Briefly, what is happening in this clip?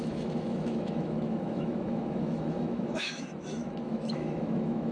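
Cabin noise of an Airbus A319 taxiing: the engines' steady hum with several constant tones.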